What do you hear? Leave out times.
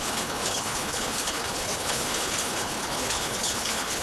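Steady rain falling, an even hiss dotted with many distinct drop ticks and spatters.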